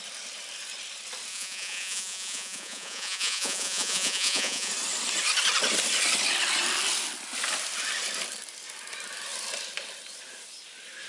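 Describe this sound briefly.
Traxxas E-Maxx electric RC monster truck running across grass: the high-pitched whine of its electric motors and drivetrain, swelling and fading several times as it speeds up and slows.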